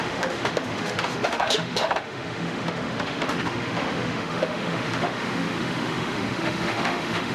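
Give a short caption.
Restaurant kitchen at work: a steady low roar of burners and exhaust hood under frequent clinks and clatters of metal utensils and dishes.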